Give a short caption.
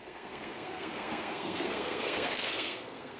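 Sea waves surging and breaking among shoreline rocks.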